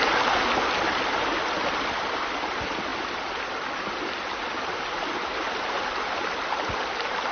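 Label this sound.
running water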